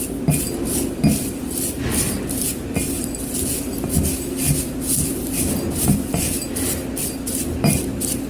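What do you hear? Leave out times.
A wooden spoon stirring dry seeds and herbs in a small glass cup: soft, irregular clicks and scrapes of seeds against the glass.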